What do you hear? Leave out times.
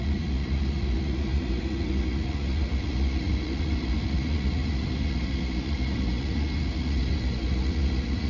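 Boeing 757-200's jet engines running at low power as the airliner taxis, heard inside the cabin over the wing: a steady low rumble with faint engine tones sliding slowly down in pitch.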